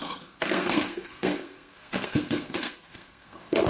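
Seasoning jars and kitchen utensils being handled on a worktop: a run of sharp knocks and clinks, a few with a short ring.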